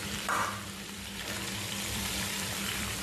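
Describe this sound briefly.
Food frying and sizzling in a steel wok, stirred with a metal spatula that clacks against the pan a few times.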